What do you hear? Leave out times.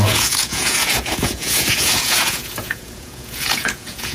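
Paper napkin rubbing over the CPU's metal heat spreader, wiping off old thermal paste.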